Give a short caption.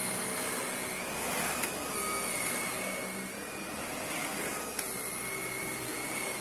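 Dyson cordless stick vacuum running on thick carpet, a steady high motor whine that wavers slightly in pitch as it works, with a few brief sharp ticks.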